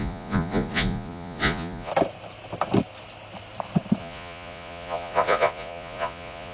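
Scattered light clicks and knocks at irregular intervals, with a quick cluster of them about five seconds in.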